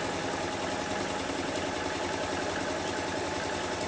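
Electric sewing machine running steadily, stitching a jacket pocket's lining onto the welt strip.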